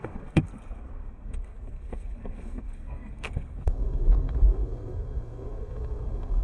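Steady low rumble of a car driving, its engine and road noise picked up by a dashboard camera inside the car. It starts abruptly and loud about three and a half seconds in. Before that there is quieter in-car sound with a few sharp clicks.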